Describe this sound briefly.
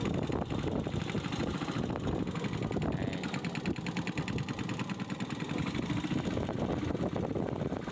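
Small boat engine running steadily and loudly, towing a cockle dredge through the water by rope.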